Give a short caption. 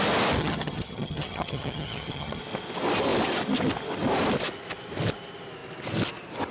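Foley crash and fight effects.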